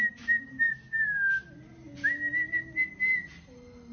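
A person whistling at a dog: three short whistles, then a longer one that falls slightly, then a long held whistle that starts with a quick upward slide about two seconds in.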